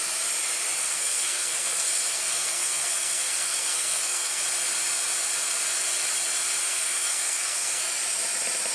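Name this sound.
electric mixer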